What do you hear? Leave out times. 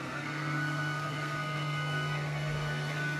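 A tour boat's motor running steadily.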